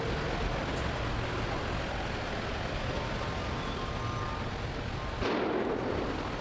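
Steady city street noise, mostly road traffic, with no horn or siren standing out. The sound changes abruptly about five seconds in.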